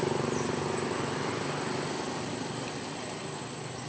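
A motor vehicle's engine passing by and moving off: a steady low hum that fades gradually, with a few faint high chirps above it.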